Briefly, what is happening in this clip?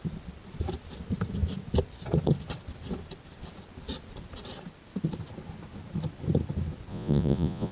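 Gloved hands feeding a ribbed rubber drive belt over the engine's pulleys: irregular soft rubbing and scraping with a few light knocks.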